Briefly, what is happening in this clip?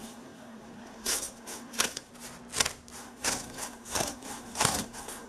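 Scissors cutting through corrugated cardboard.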